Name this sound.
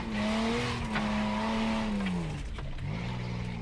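car engine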